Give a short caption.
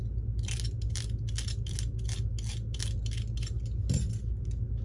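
Rapid, evenly spaced mechanical clicking over a steady low hum.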